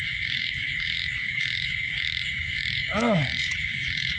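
Night chorus of frogs and insects: a call repeating about twice a second over a steady, fast insect trill. About three seconds in, one short call rises and falls in pitch.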